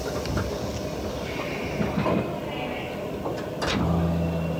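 Railway station platform ambience: a steady background rumble with a few scattered knocks, and near the end a click followed by a steady low hum for about a second.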